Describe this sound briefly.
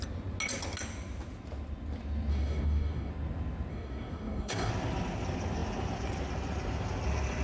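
Metal clicks and clunks as a tool is set in a lathe's quick-change toolpost.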